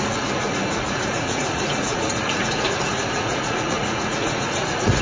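Bathroom tap running steadily into a sink while shaving lather is rinsed off the face between passes. A single low thump comes about five seconds in.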